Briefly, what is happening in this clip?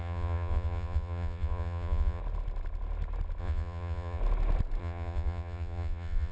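Piaggio MP3 three-wheeled scooter riding at low speed, its engine and road noise picked up by a camera mounted on the scooter as a steady low rumble.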